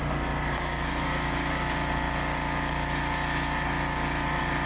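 Small engine of a high-pressure sewer jetter (pressure washer) running steadily. It is not too loud, with a good exhaust system.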